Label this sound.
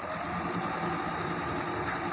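sewing machine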